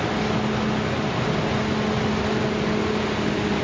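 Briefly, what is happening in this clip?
Fairground ride machinery running: a steady rushing noise with a low droning hum and a fainter hum an octave above it, unchanging throughout.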